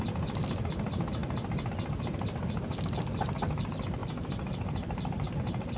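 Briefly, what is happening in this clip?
Insects chirring steadily in a high, fast-pulsing trill, over a low steady rumble.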